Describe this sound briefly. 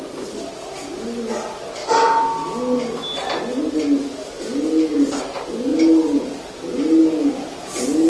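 A pigeon cooing.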